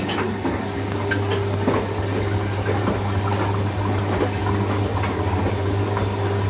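Siemens front-loading washing machine running a wash cycle: a steady motor hum with water sloshing and scattered clicks from the tumbling drum. The hum cuts off shortly before the end.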